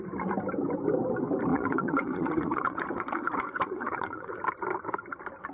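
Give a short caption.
Underwater sound of scuba divers' exhaled bubbles, rumbling and gurgling in irregular bursts, with many sharp clicks and crackles scattered throughout.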